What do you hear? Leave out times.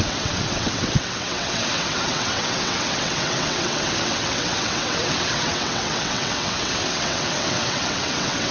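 Steady rushing of water from a resort pool's waterfall and water features, with faint distant voices and a couple of brief knocks.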